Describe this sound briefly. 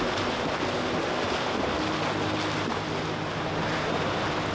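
Swimmers splashing through butterfly strokes in an indoor pool: a steady wash of churning water, with a few sharper splashes.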